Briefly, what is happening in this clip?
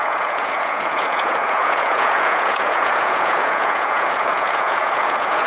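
Steady rush of wind on the microphone and tyre noise from a bicycle rolling along an asphalt road.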